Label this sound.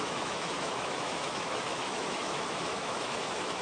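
rain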